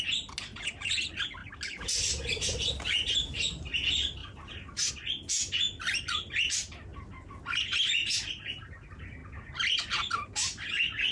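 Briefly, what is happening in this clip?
Budgerigar chattering and chirping in many short bursts, with small clicks mixed in.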